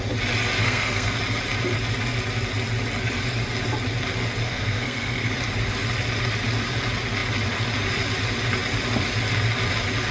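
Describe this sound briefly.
Buffalo meat sizzling as it stir-fries in a frying pan.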